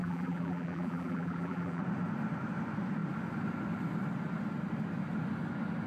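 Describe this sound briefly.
Cabin noise inside an E2 series Shinkansen running at speed: a steady rumble of wheels and rushing air, with a faint high tone that drifts slightly in pitch.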